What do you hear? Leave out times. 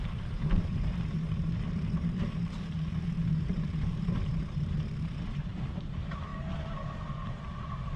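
Riding an electric mountain bike: a thin steady motor whine over a heavy rumble, with a few small knocks.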